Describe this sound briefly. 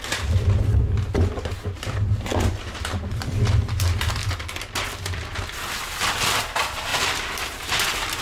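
Kitchen handling sounds: irregular crinkling and rustling, as of packaging being handled, with scattered clicks and a few low thuds.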